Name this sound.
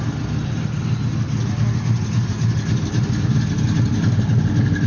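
car engine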